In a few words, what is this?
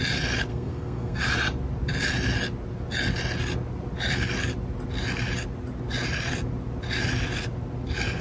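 pottery rib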